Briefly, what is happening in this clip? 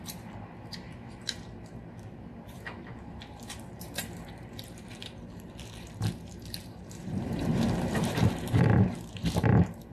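Crab shell being cracked and picked apart by plastic-gloved hands, with scattered sharp clicks, along with close-up chewing and biting.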